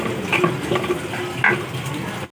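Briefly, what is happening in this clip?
Wooden spoon stirring thick rice kheer in an aluminium pot, with scattered irregular clicks and ticks from the spoon against the pot and the thick, bubbling mixture.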